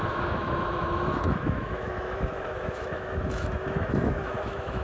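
Wind buffeting the microphone and a tyre rumbling over asphalt as a Onewheel single-wheel electric board rides along, with a faint steady whine from its hub motor underneath.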